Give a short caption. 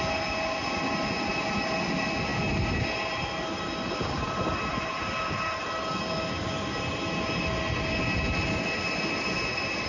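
Steady high-pitched whine of jet aircraft turbines on an airport apron, several whine tones over an uneven low rumble.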